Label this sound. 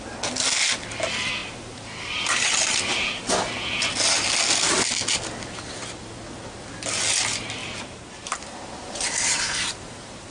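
plaster work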